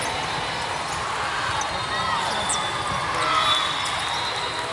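Busy din of a large convention hall full of volleyball courts: volleyballs being hit and bouncing, heard as scattered sharp smacks over a steady wash of distant voices and play.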